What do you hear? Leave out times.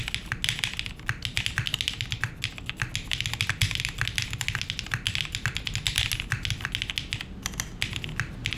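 Continuous fast typing on a custom mechanical keyboard, a MONOKEI x TGR Tomo SE with an aluminium plate, Black Cherry Pie linear switches lubed with Krytox 205g0, and DCS keycaps. The keystrokes run densely.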